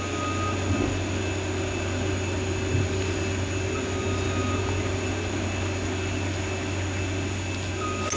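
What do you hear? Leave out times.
Steady low hum.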